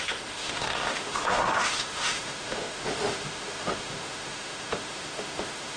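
A page of a large hardcover photo album turned by hand: a few crisp clicks as the page is lifted, then a paper swish lasting about a second and a half as it turns over, followed by faint light ticks and rustles as it settles.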